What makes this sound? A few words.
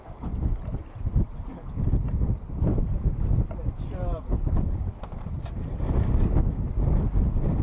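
wind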